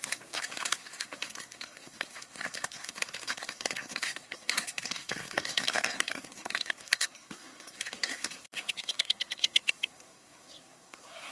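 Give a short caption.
Digging by hand in stony red soil: irregular knocks and scrapes of stones and earth being struck and raked.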